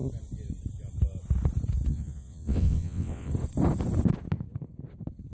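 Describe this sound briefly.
Irregular rustling and crackling in grass and dry fallen leaves, with a low rumble of wind or handling on a phone microphone.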